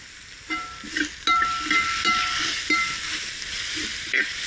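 Perforated metal skimmer stirring and scraping sliced onions frying in oil in a large metal pot, each stroke making the pot ring briefly, over a steady sizzle. The stirring starts about a second in, and a sharp knock of the skimmer on the pot comes near the end.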